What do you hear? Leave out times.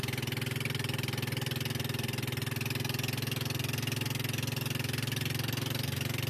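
Irregular knocks and clatter.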